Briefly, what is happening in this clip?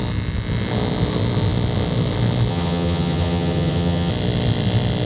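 TIG welding arc from a Voestalpine Böhler Welding TIG welder.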